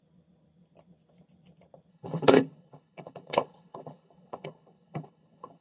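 Small metal clicks and taps as a nut is tightened onto a table fan motor by hand and with pliers, with one louder short clatter about two and a half seconds in.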